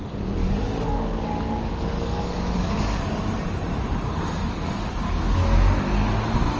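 Small cars and a kei truck driving past one after another on a narrow street: engine hum and tyre noise, loudest about five and a half seconds in.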